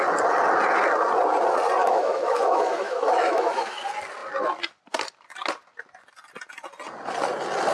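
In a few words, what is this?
skateboard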